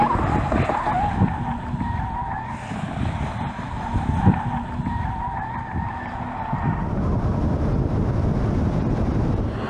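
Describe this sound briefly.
Tyres of the electric Porsche Macan squealing under hard cornering, over tyre and wind noise.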